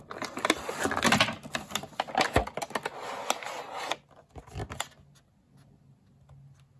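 Clear plastic blister packaging crackling and clicking as it is worked out of a cardboard box, dense for about four seconds. Then it goes much quieter, with only a few light taps as the empty box is handled.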